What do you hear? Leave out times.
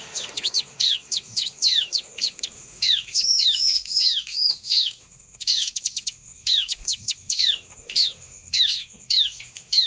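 Bar-winged prinia (ciblek) singing hard: fast, loud runs of sharp chirping notes in quick phrases with short breaks between them.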